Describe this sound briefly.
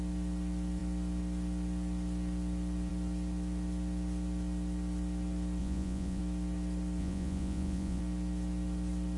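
Steady electrical mains hum with a faint hiss, unchanging throughout; the track carries no other sound.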